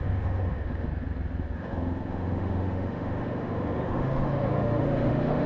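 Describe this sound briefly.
Honda CB500F's parallel-twin engine running under way, over wind and road noise.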